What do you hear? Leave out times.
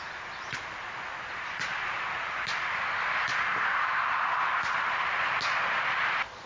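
A soccer ball being juggled on the feet: about a dozen short kicks at uneven intervals.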